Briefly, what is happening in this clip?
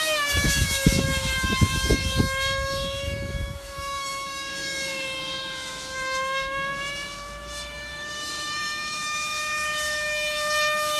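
Emax brushless motor and propeller on a radio-controlled FPV plane in flight, a steady high whine that rises and falls gently in pitch with throttle and distance.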